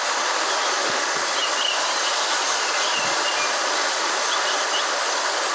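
Steady buzz of insects, with a few short faint bird chirps.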